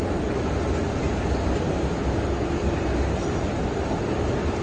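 Steady low rumble and hum of a moving escalator.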